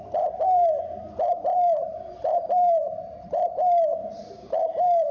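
Spotted dove cooing fast, a short lead-in note followed by a longer arched, falling coo, repeated about once a second.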